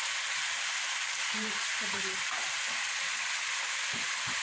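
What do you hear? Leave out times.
Leafy greens sizzling steadily in hot oil in a wok as they are stir-fried and tossed.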